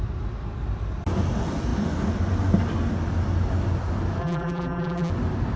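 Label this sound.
traffic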